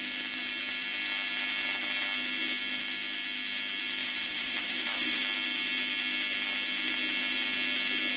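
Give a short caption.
AC TIG welding arc on an aluminum wheel rim, a steady electric buzz that holds without a break, as filler is laid into a crack in the rim.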